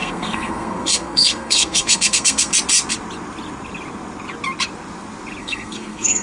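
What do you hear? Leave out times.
Budgerigars chirping and chattering.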